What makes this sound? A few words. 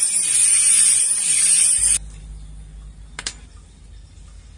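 power tool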